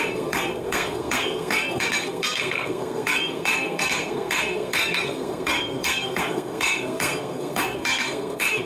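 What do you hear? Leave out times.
Hand hammer striking hot 10 mm steel rod on an anvil while forging the neck of a small spoon.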